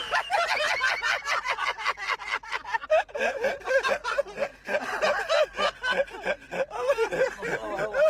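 Several people laughing hard in rapid, continuous bursts.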